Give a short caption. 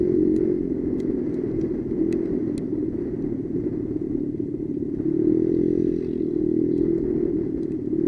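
Motorcycle engine running steadily while riding at road speed, heard from a camera mounted on the bike.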